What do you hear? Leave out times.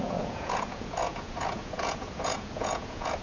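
Ratchet wrench clicking as a bolt on a lawn tractor's engine cowling is worked. A few light ticks come first.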